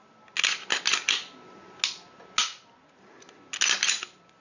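An unloaded Glock 19 being function-tested: sharp metallic clicks and snaps as the slide is cycled, the trigger breaks and the trigger resets. About nine clicks come in small groups.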